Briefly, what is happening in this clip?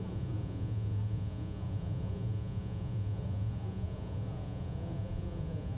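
Loud, steady electrical mains hum with a buzzy edge, picked up through the church's sound or recording system.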